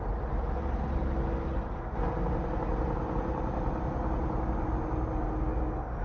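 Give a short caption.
Kenworth W900 semi truck running at highway speed alongside, its diesel engine drone and tyre noise mixed with steady road and wind rumble.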